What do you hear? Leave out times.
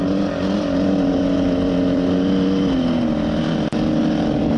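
Dirt bike engine revving up and down continuously while riding, its pitch rising and falling again and again with the throttle.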